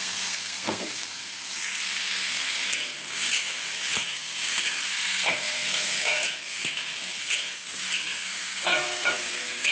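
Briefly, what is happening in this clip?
Chicken wings and vegetables sizzling in a hot wok while a metal spatula stirs and scrapes them, clacking against the pan.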